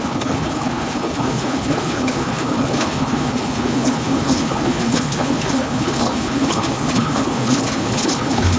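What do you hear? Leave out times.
2023 Rawlings Icon composite baseball bat being rolled by hand between the rollers of a bat-rolling machine.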